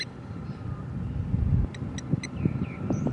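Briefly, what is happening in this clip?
A light single-engine aircraft's engine drones faintly and steadily. Birds call over it in short sharp chirps, in groups of two or three.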